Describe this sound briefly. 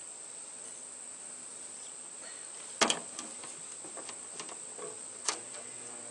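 A handful of sharp metal knocks with short ringing from a body hammer working a dent out of a car's body panel.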